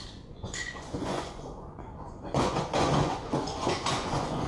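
Cardboard shipping box being cut open with a knife, followed by foam packing peanuts rustling and crackling as handfuls are pulled out of one end, louder from about halfway through.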